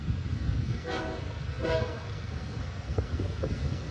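Diesel locomotive air horn on an approaching BNSF stack train sounding two short blasts close together about a second in, each a chord of several tones, over a steady low rumble.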